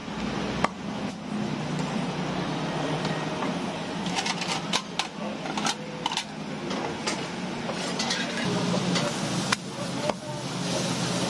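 Cleaver chopping frogs on a thick round wooden chopping block: irregular sharp knocks, over a steady low hum.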